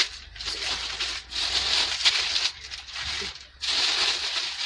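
Plastic bags and wrappers crinkling and rustling in several short bouts, with brief pauses, as packed items are handled and stacked on a shelf.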